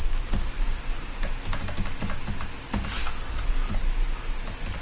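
Computer keyboard keys clicking in an irregular run of keystrokes as lines of text are deleted in a text editor.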